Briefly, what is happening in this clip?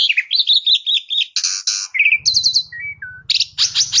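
Small songbirds of several kinds chirping, trilling and whistling in quick succession, the calls overlapping and following one another without pause: a bird-lure call recording for small birds.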